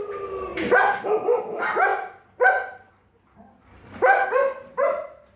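Alaskan malamutes barking and yipping: a run of short, pitched calls in two bursts, with a pause of about a second in the middle.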